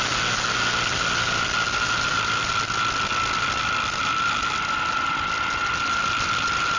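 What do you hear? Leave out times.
Riding a motorcycle at a steady road speed, heard from the bike: loud wind rush over the camera with a steady high whistle, and the engine running underneath.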